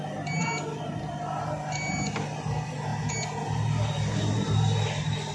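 Multimeter continuity buzzer giving three short, high beeps as the probes touch points on a phone circuit board, the sign of a short circuit on the board. A steady low hum runs underneath.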